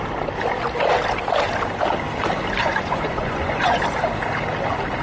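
Swimming-pool water sloshing and splashing as a swimmer paddles her arms through it, in small irregular splashes.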